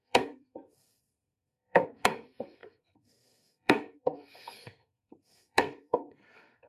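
An 8mm mortise chisel being driven into hardwood with a mallet, breaking the wood fibres while a mortise is chopped. There are five sharp wooden knocks, each about one and a half to two seconds apart, with lighter taps between them. A scratchy crunch of fibres being broken out comes around the middle.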